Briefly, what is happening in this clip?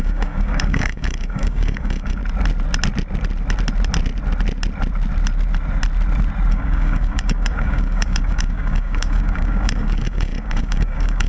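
Mountain bike riding fast over a dirt trail, heard from a camera mounted on the bike: a loud, steady rumble of tyres and wind on the microphone, with constant small rattles and clicks as the bike jolts over rough ground.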